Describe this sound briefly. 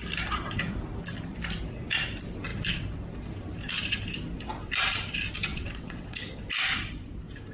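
Plastic wire-harness plugs being pulled out of an electric scooter's controller board, with irregular sharp clicks and the rustle and rattle of the wires being handled.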